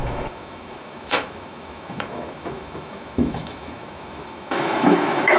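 Logs burning in a wood stove's firebox, crackling with a few sharp pops; the loudest pop comes about a second in.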